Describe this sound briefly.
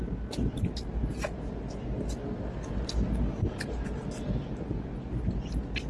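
Close-up eating sounds: irregular wet mouth clicks and lip smacks of chewing, with a few sharper taps.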